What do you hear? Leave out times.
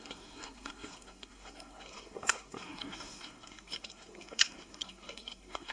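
Peeled tangerine segments being pulled apart by hand and eaten: wet bites and chewing with scattered sharp clicks.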